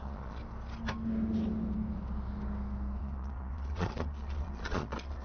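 An aluminium dash panel being set back into a buggy's steel roll cage: a few sharp metal knocks as it is shifted and seated. Under it runs a steady low rumble, with a held hum for a couple of seconds early on.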